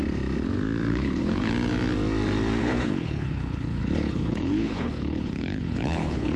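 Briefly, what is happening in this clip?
Kawasaki KX450F single-cylinder four-stroke dirt bike engine running hard under riding, its pitch rising and falling again and again as the throttle opens and closes.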